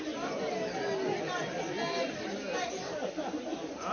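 Several people talking at once close to the microphone, with overlapping voices that form an indistinct chatter.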